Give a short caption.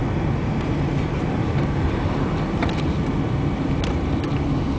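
Steady road and engine noise of a moving car, heard from inside the cabin.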